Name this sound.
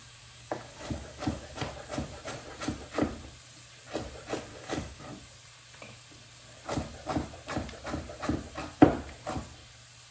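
knife chopping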